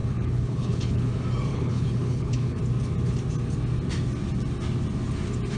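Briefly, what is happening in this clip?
Steady low droning hum of a store's background noise, with a few faint clicks.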